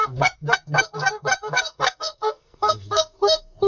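Canada goose call blown by a hunter in a rapid run of short honks and clucks, about four to five a second, with a brief pause about two and a half seconds in. This is calling to draw geese in to the decoys.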